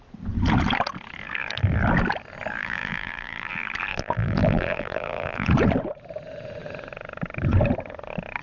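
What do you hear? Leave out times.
Underwater sound from an action camera dragged through the sea with a rigged bait fish.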